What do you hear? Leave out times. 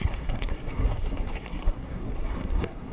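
Wind buffeting the microphone of an 808 keychain camera mounted on a moving vehicle, a steady low rumble.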